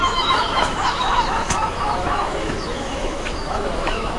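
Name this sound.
birds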